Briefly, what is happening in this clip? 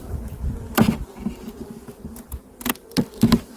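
Honey bees humming steadily from an opened hive. Sharp knocks and scrapes of a metal hive tool prying the wooden frames loose cut in several times.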